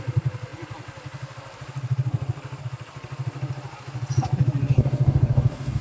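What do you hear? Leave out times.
Small motorcycle engine running as it rides along.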